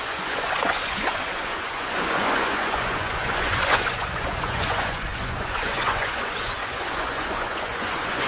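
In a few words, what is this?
ocean waves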